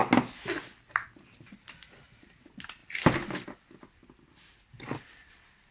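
Gloved hands handling a grease-packed inner CV joint boot on a driveshaft on a workbench. Three short bouts of rubbing and knocking, the middle one the loudest, with quiet between.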